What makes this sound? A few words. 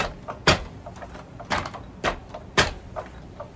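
makiwara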